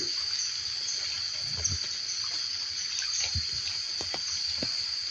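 Steady high-pitched drone of a forest insect chorus, with a few soft, short knocks scattered through it.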